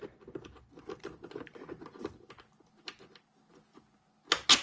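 Steel parts of a tool-rest bracket for a bench grinder clicking and rattling as they are handled and fitted together, with two sharp metal clacks near the end.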